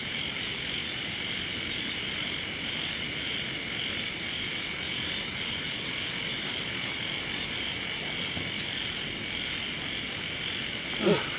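Steady night chorus of crickets and other insects trilling without a break. A brief sliding pitched sound comes near the end.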